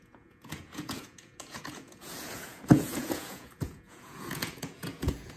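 A blade slitting the packing tape on a cardboard box: scratchy scraping with scattered clicks and a sharp knock about two and a half seconds in. Near the end the cardboard flaps and paper inside rustle as the box is opened.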